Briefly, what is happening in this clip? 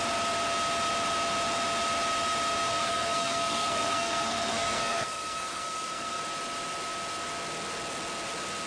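Steady turbine whine and drone of a military aircraft in flight, heard from aboard.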